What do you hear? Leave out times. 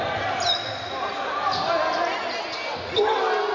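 Live game sound in a gymnasium: a basketball dribbling and bouncing on the hardwood floor amid the shouts and chatter of players, coaches and spectators.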